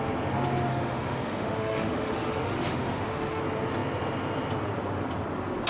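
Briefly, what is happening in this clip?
Tractor engine running steadily, heard from inside the cab while driving.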